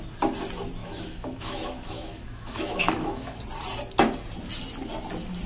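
A metal spoon scrapes and clinks against the sides and bottom of a stainless steel saucepan as custard is stirred continuously while it thickens on the heat. There is a sharper clink about four seconds in.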